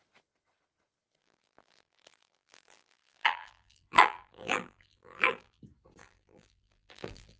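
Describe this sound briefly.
Dapple miniature dachshund barking at its reflection in a mirror.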